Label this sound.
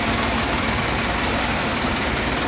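diesel locomotive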